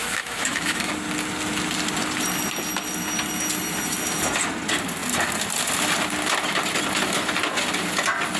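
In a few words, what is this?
garbage truck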